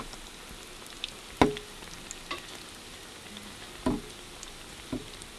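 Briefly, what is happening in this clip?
Festival dumplings deep-frying in a pan of hot oil, a steady sizzle, broken by about five sharp clicks spread through it.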